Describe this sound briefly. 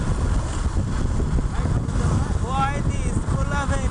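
A Yamaha motorcycle being ridden: a steady rush of wind buffeting the microphone over the running engine and road noise.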